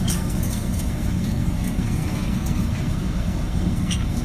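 Steady low background rumble with a few faint, short clicks.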